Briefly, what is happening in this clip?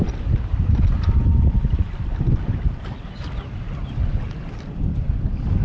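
Wind buffeting the microphone, a loud low rumble that comes and goes in uneven gusts.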